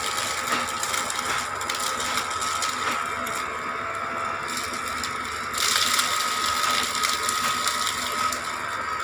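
Small 9-volt DC motor spinning a plastic fan inside a homemade plastic-bottle vacuum cleaner, running with a steady high whine over a buzzing rattle. About five and a half seconds in it grows louder and rattlier.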